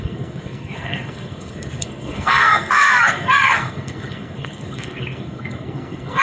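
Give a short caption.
A flock of house crows cawing.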